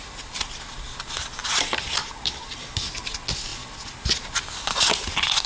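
Yu-Gi-Oh trading cards being handled: a card slid onto a stack and the next one picked up, with a few short card-on-card scrapes and soft taps, loudest about one and a half seconds in and again near the end.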